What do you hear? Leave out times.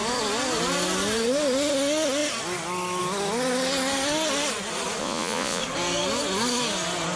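Several radio-controlled 1/10 short course trucks racing, their motors whining up and down in pitch as they accelerate and brake around the track, several at once.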